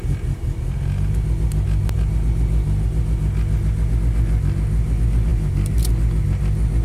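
Cold start of a turbocharged Mitsubishi 4G63 four-cylinder. It fires right away, runs a little unevenly for about a second, then settles into a steady, raised cold-start idle of about 1,500 rpm that is set high to warm the engine faster.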